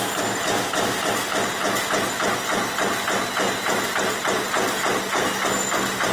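Razor wire production machinery running steadily: a regular beat of about three strokes a second over a constant motor hum.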